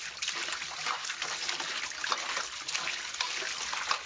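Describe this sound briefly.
Water pouring and splashing as vegetables are washed by hand in a stainless steel colander and a metal basin, with many small splashes and knocks as hands rub and turn eggplants, tomatoes and a cabbage.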